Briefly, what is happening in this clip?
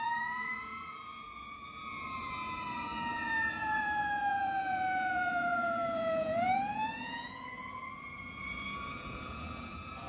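Fire apparatus sirens wailing on the move, several tones sliding slowly down and up and crossing one another.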